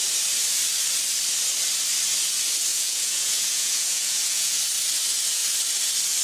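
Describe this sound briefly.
Oxy-acetylene powder flame spray gun burning and spraying, giving a loud, even hiss that holds steady throughout.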